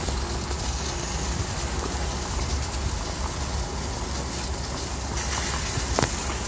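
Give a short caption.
Stainless steel pot of beef-bone and chicken-feet broth at a hard boil, giving a steady bubbling hiss over a low rumble, with a few short clicks along the way.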